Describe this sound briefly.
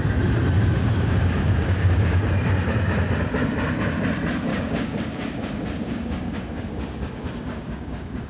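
Double-stack intermodal container well cars of a freight train rolling past, with a low rumble and repeated clacking of the wheels over the rail joints.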